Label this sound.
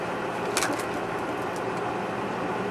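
jar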